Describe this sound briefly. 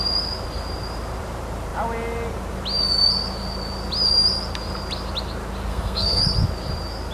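Shepherd's whistle commands to a working sheepdog.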